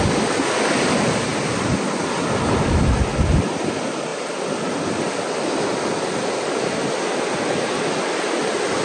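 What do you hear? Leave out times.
Ocean surf breaking and washing on a sandy beach in a steady rush.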